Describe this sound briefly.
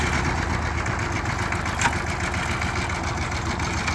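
The single-cylinder diesel engine of a two-wheel power tiller runs steadily with a rapid chugging beat.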